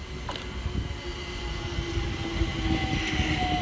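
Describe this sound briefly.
London Overground Class 378 Capitalstar electric train arriving and slowing. The whine of its motors falls in pitch as it brakes, over a rumble, with a steady high-pitched squeal.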